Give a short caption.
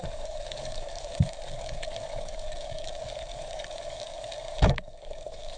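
Underwater sound picked up by a camera in the sea: a steady watery hiss with fine scattered crackles and clicks.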